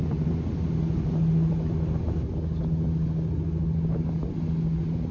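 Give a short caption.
Tour boat's engine droning steadily as the boat cruises, a constant hum with overtones. Wind rumbles on the microphone and drops away now and then.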